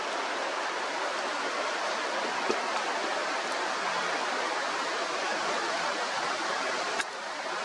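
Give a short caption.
Steady rush of flowing river water over a shallow, stony bed.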